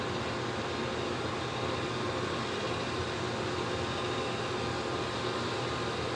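NuTone ceiling exhaust fan running steadily: an even rush of air with a faint steady hum.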